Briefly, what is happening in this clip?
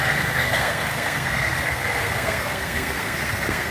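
Street ambience.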